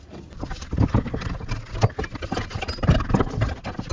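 Ribbed rubber serpentine belt being pulled off the engine's pulleys by gloved hands, making irregular knocks, clicks and scuffs as it slips over the grooved pulleys and slaps against the brackets.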